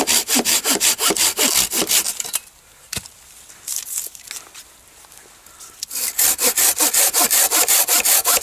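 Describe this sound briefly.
Folding hand saw with a 25 cm fine-toothed, hardened blade cutting through a fallen branch in quick, even back-and-forth strokes.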